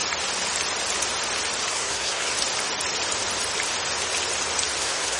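Steady rain, a soft even hiss with faint scattered drop ticks.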